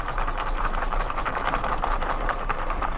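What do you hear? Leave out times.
Handmade 12-volt electromagnetic coil engines driving ice-cream-stick reduction gears and a propeller, running with a rapid, steady mechanical clicking.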